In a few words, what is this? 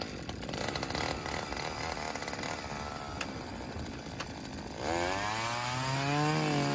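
ice auger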